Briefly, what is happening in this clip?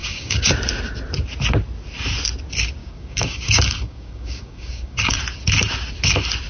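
Copper and zinc Lincoln cents being picked through by hand on a cloth mat: scattered light clicks and clinks as the coins are slid and set against one another, about a dozen spread irregularly.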